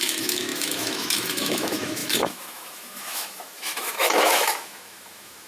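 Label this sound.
spray can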